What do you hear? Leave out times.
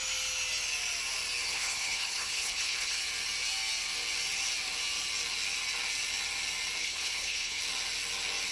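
A handheld power tool runs almost without a break on the bolts of a boat's zinc anodes, removing the sacrificial zincs.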